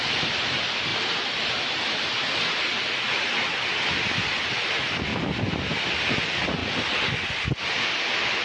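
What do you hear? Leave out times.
Torrential rain pouring down on and around a corrugated roof.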